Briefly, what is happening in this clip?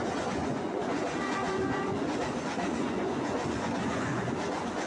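A passenger train hauled by a KAI diesel locomotive passing close on the adjacent track. A short horn toot comes first.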